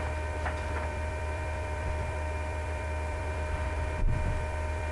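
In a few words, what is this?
mains hum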